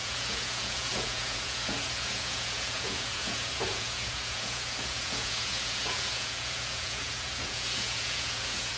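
Tofu sizzling steadily in a hot skillet as sauce is scraped in from a bowl, with a few faint taps of a utensil against the bowl or pan.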